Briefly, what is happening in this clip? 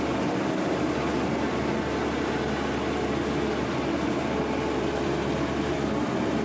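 CAT 320D2 hydraulic excavator working, its diesel engine running steadily together with the machine's mechanical noise.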